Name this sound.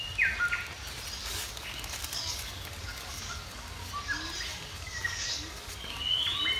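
birds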